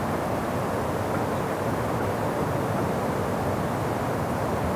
Soundscapes > Nature
soundscape recorded with zoom h6